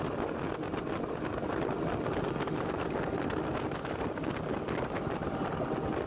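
A 1989 Hurricane deck boat under way, its engine running, with wind buffeting the microphone. A steady low engine hum comes through more clearly near the end.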